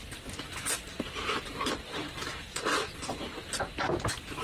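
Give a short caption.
Close-up eating sounds: irregular wet chewing, lip smacks and crunching as grilled shrimp and skewered meat are bitten and chewed.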